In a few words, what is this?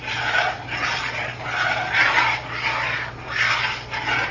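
scraping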